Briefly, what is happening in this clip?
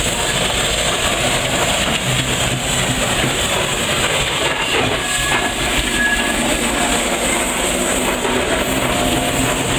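Steam traction engine running as it drives off along the street, passing close by, with a steady mix of steam and mechanical noise.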